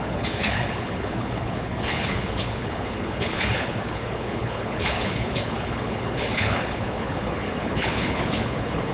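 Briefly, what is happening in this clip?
Automatic vertical pouch packing machine running, filling and sealing shisha tobacco pouches.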